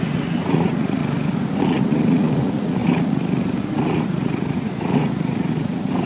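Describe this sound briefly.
Domestic cat purring quietly and steadily, close to the microphone, with an even rhythm as the purr repeats through each breath.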